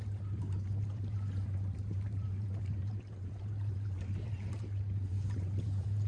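Boat engine running steadily: a low, even drone that holds unchanged throughout.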